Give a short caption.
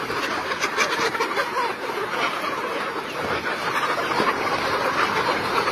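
A crowded flock of chickens, hens and roosters together, clucking in a continuous, dense chatter.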